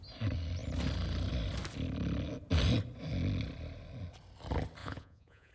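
The Gruffalo's deep, rumbling snoring in several long pulses. The loudest comes about two and a half seconds in, and it fades out near the end.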